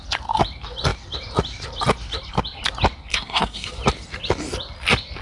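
Close-miked chewing of crunchy raw vegetables and spicy papaya salad: wet, crisp mouth clicks and lip-smacks about three times a second.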